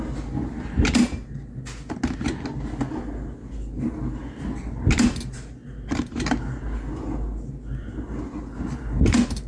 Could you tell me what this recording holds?
Sound effects > Objects / House appliances
DOORAppl-Samsung Galaxy Smartphone, CU Dishwasher Door, Open, Close Nicholas Judy TDC
A dishwasher door opening and closing.
close, dishwasher, door, foley, open, Phone-recording